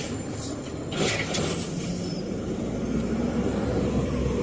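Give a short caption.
Natural-gas automated side-loader garbage truck running close by.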